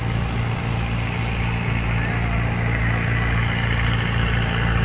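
Boat engine running steadily with a low, even hum, over a rush of wind and choppy water.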